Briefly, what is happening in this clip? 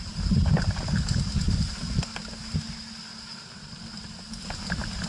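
Mountain bike riding fast down a dirt trail, heard from an action camera mounted on the rider or bike. Wind buffets the microphone, the tyres rumble over dirt and stones, and the bike rattles.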